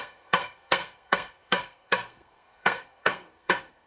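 A hammer striking brads into wooden tabletop boards: about nine quick strikes, a little over two a second, with a short pause past the halfway point. The brads were left sticking up by an air brad nailer and would not go in.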